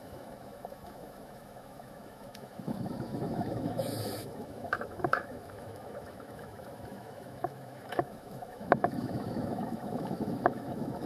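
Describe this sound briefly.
Scuba diver breathing through a regulator, heard underwater.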